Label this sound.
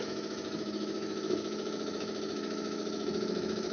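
toy washing machine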